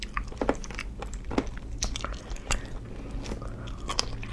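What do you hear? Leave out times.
Boiled shellfish shells cracking and crackling as they are peeled apart by hand, mixed with close-up biting and chewing of the meat. It is a steady run of small sharp crackles and clicks.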